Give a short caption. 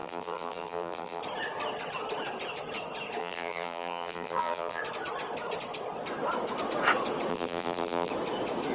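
Eurasian wren giving its alarm call.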